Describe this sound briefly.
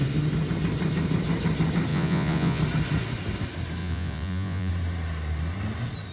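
Semi-truck diesel engines at full load pulling a sled.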